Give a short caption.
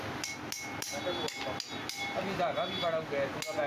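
Hammer striking a spanner on the flywheel nut of an R180 diesel engine, knocking the nut tight.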